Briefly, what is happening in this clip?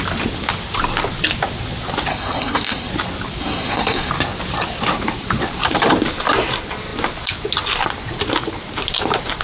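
Dog chewing and crunching meat and bone scraps from a woven bamboo tray.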